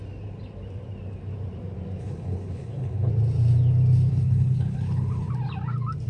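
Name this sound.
chicken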